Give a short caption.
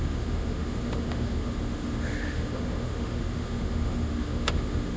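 Steady low hum of machinery, with a few sharp metal clicks and clinks from electrical wiring and hand tools being handled at an air-conditioner disconnect box.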